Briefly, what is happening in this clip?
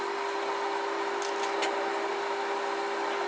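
Long-reach demolition excavator running, its engine and hydraulics giving a steady, even whine.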